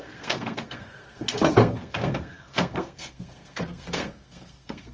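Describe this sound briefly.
Metal fittings and hand tools clinking and knocking as a compression fitting and ball valve are handled on a fuel tank.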